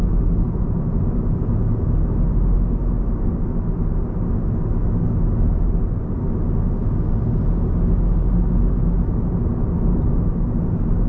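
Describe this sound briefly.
A car driving, with a steady low rumble of road and engine noise.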